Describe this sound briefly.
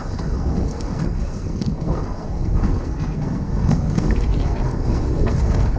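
Inline skate wheels (110 mm triskate wheels) rolling over asphalt in a continuous low rumble, with wind buffeting the microphone.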